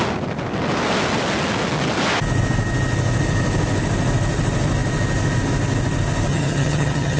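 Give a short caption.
Helicopter in flight heard from inside the open-doored cabin: steady engine and rotor noise with wind rushing over the microphone.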